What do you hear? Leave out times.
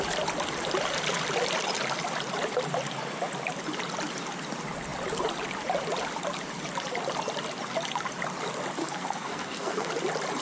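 A spate river running high after heavy rain, its water rushing and gurgling around the legs of a wading angler, steady with small swells in level now and then.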